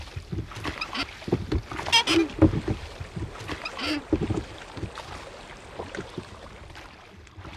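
Old wooden doors creaking on their hinges, with knocks and thuds as they swing shut. The sounds thin out and fade away near the end.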